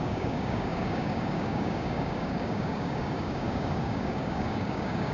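Surf breaking on the beach in a steady, even rush, with wind on the microphone.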